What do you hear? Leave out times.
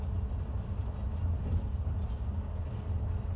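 New Tram rubber-tyred automated guideway train running, heard from inside the car.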